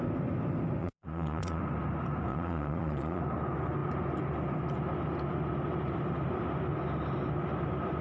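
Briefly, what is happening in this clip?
Steady cabin noise of a jet airliner in cruise flight, the engines and rushing airflow heard from inside the cabin.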